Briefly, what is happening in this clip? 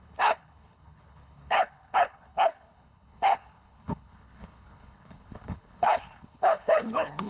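A white spitz-type dog barking up at a tree in short, sharp barks.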